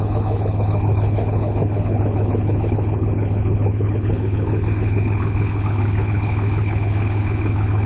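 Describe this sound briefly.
Boat outboard motor running at speed, with a steady drone and a whine.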